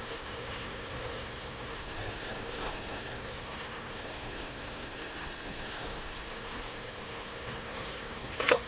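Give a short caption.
Steady high-pitched chorus of insects.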